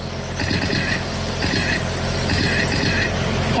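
Radio-controlled sprint cars running laps of a small oval: a steady whirr of electric motors and tyres, with a high motor whine that rises and fades three or four times as cars pass.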